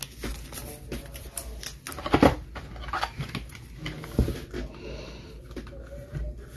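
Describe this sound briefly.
Plastic card sleeve and clear rigid card holder being handled as a trading card is put away: on-and-off crinkling and rustling with small clicks.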